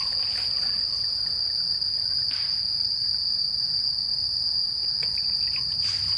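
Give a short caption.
Steady high-pitched chorus of crickets, one continuous even trill.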